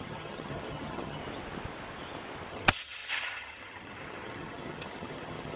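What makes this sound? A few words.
rifle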